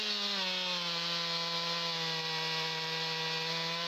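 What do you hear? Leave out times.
STIHL chainsaw cutting teak wood. It is held at full throttle.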